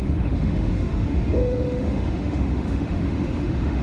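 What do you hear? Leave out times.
Steady cabin noise inside an Airbus A320 airliner: a deep, even rumble of engines and airflow.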